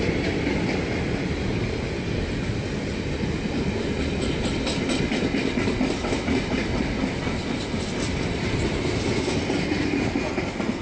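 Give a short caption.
A freight train passes close by. Electric locomotive EU43-006 goes by first.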